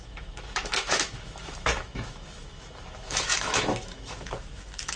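Rustling and crinkling of a packet of lardons being handled, in several short bursts: a sharp one about two seconds in, and a cluster of rustles a little past three seconds.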